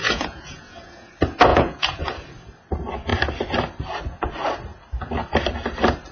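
A small card box being handled on a wooden tabletop: a sharp knock about one and a half seconds in, then scattered clicks and scraping as the box's seal is picked open with a fingernail.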